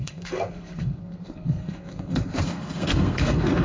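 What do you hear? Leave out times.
A sealed cardboard box handled and turned over by gloved hands: scattered scrapes, taps and light thumps of cardboard.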